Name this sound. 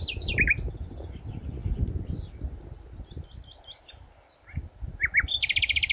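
nightingale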